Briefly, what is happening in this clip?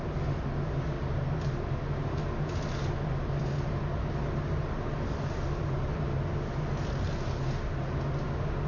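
Paint booth ventilation fan running steadily, a constant low hum under an even rush of air, with a few faint scattered clicks.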